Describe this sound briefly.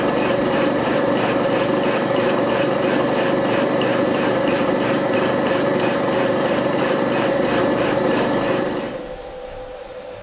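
Vertical milling machine running, its spinning end mill cutting the ends of a stack of 6 mm flat bars: a steady machine tone with an even, rapid pulsing of the cutter over it.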